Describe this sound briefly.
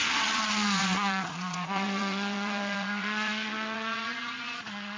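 Rally cars driven flat out on a gravel stage, one after another, their engines revving hard. The engine note climbs in steps through the gear changes.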